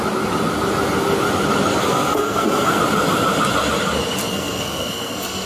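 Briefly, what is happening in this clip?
Class 444 Siemens Desiro electric multiple unit pulling away. Its traction motors whine in tones that rise slowly as it gathers speed, and its wheels click sharply several times over the rails.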